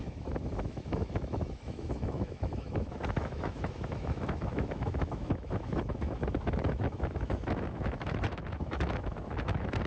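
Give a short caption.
Wind rushing over the microphone from a moving train, a steady loud rush with many short crackles, over the low rumble of the running train.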